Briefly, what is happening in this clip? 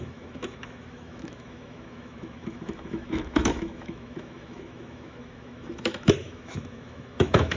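Sharp plastic clicks and knocks as a vacuum cleaner's clear dust canister is handled and emptied of dirt.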